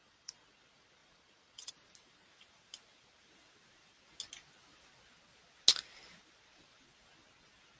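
Scattered sharp clicks at a computer, about half a dozen, the loudest near five and a half seconds in, over a quiet room.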